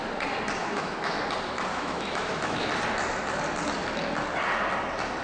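Show-ring background: indistinct chatter from the crowd, with scattered light taps and clicks.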